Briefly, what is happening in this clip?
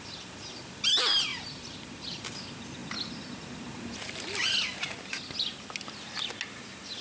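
A few short animal calls.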